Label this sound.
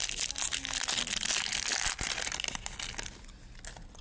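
card pack wrapper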